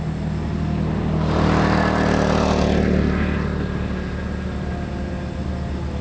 Traffic Sound, Next to the road, Farm equipment sound
Zoom H2n MS +XY